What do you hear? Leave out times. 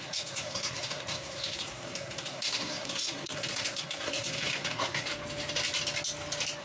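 A toothbrush scrubbing wet, soapy plastic camcorder parts and a circuit board: quick scratchy bristle strokes mixed with clicks and clatters of the parts against a metal tray, over a steady faint hum.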